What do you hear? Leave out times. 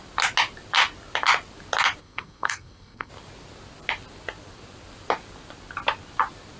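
Silicone pop-it fidget toys being handled on a silicone pop-it game board, giving short, sharp pops and clicks.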